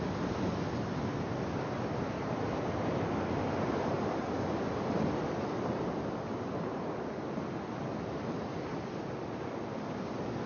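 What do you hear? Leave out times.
Ocean surf breaking and washing around shoreline rocks.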